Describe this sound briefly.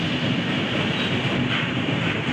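Double-decker passenger train coaches rolling past along the platform: a loud, steady rumble of wheels on rails.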